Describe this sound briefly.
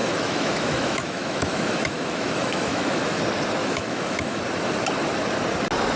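Shallow stream running steadily over stones.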